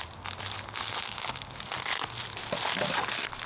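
Thin plastic mailer bag crinkling and rustling in irregular bursts as it is opened by hand and the wrapped contents are lifted out, loudest about halfway through.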